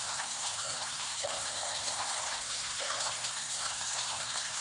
Paris, rue de la villette, fontaine d'intérieur - 36-42 rue de la villette, Paris, fontaine d'intérieur
France, Paris, Fontain, water, hall